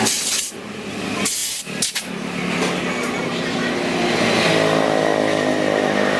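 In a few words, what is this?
air blow gun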